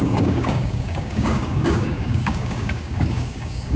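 Scattered knocks and clunks, about five in four seconds, from people settling into wooden church pews while the altar is being prepared. Under them runs a low steady rumble.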